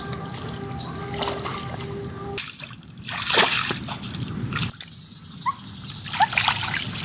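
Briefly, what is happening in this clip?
Water sloshing and splashing in short edited bits.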